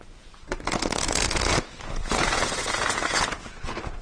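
A deck of tarot cards being shuffled by hand: two bursts of rapid card noise, each about a second long, with a brief pause between.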